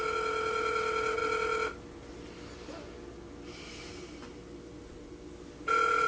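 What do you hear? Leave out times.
Telephone ringing tone.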